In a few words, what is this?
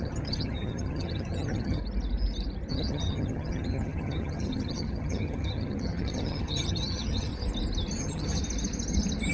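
songbird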